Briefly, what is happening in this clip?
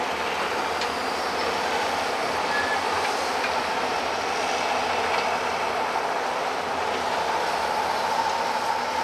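Several hydraulic excavators digging mud: diesel engines running steadily under load with a steady whine over them.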